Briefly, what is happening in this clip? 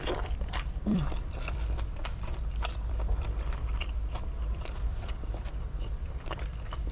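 Close-up chewing and crunching of crispy deep-fried pork belly (lechon kawali), with irregular crisp crunches throughout.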